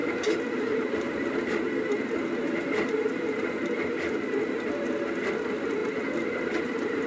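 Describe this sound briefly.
Rostock delta 3D printer running.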